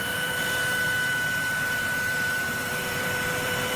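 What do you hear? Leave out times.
Techno HD CNC router running a surfacing pass on its MDF spoilboard: the spindle and cutter make a steady high whine over the rush of the dust collection and vacuum hold-down.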